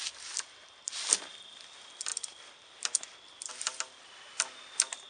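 Dry leaves rustling underfoot, then from about three seconds in a run of sharp ticks and short creaks as a homemade canvas hammock on wooden cross poles and cord lines takes a person's weight.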